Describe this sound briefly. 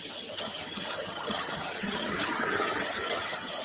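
OTC robot's MIG welding arc crackling and hissing steadily as the torch runs a weld bead along a steel frame.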